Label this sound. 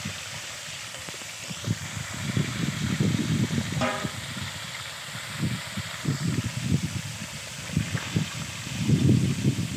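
deep frying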